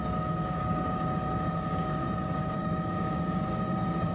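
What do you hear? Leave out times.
Bell 206 JetRanger heard from on board, running on the ground: the Allison 250 turboshaft's steady high whine over the dense low rumble of the turning rotor.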